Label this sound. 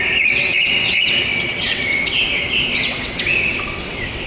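engine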